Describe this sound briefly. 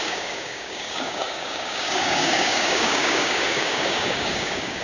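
Small waves washing onto a sandy shore from a calm sea.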